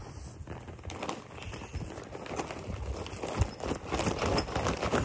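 Fidget toys knocking and rattling together inside a soft fabric case as it is handled and lifted: an irregular clatter of small knocks, busiest in the second half.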